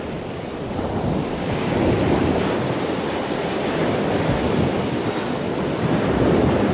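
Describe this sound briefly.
Sea surf.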